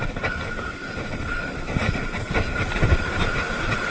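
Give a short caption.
Wind buffeting the microphone over surf washing up the beach, with a thin, steady high tone throughout.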